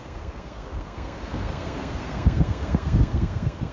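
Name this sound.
ocean waves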